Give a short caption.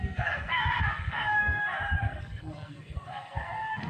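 A rooster crowing.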